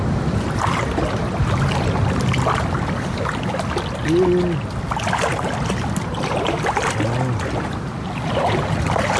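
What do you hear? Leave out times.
River water sloshing and splashing close by, with irregular sharp splashes and drips over a steady rush of flowing water.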